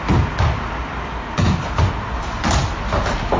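A tennis ball bouncing on a gym floor and being kicked back and forth in a foot-tennis rally: about seven sharp thumps at uneven intervals, the loudest a little past the middle.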